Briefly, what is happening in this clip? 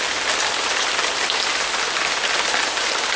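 Rain falling steadily, with scattered sharp drop ticks over an even hiss.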